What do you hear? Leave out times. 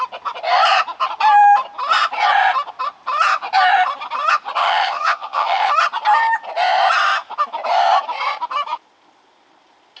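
Chicken clucking and calling in a long, loud run of quick calls that stops abruptly. Before it come light, irregular taps and one short call.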